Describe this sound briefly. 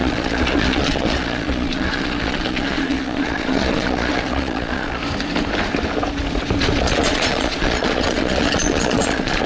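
Mountain bike rolling down a dirt singletrack strewn with dry leaves: the tyres crunch over leaves and dirt and the bike rattles over bumps, with many sharp knocks.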